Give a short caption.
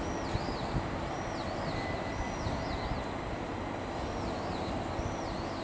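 Small diesel shunting switcher running with a steady rumble as it slowly moves a railcar along the yard track.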